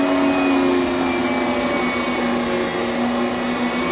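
Electric meat grinder motor running steadily under load as chunks of wild hog meat are fed through its auger and fine plate.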